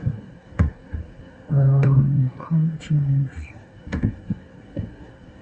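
A few sharp computer mouse clicks, about a second apart, with a brief low murmur of a voice around the middle.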